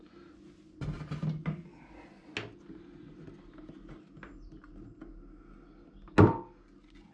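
Plastic side panels of a Kawasaki Z1000 being handled and pulled off their clips: a rustle, a few clicks, and a sharp snap a bit past six seconds in.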